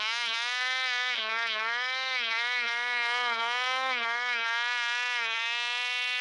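Snowmobile engine running hard at high revs, a steady buzzing note whose pitch dips and recovers again and again as the rider works the throttle.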